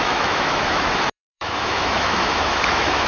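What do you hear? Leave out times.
Steady rush of runoff water from a small waterfall cascading down a gravel embankment and splashing over rocks.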